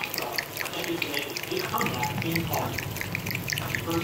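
A cat lapping water from a thin stream running from a bathroom tap: faint, quick wet ticks, several a second, over the light trickle of the water.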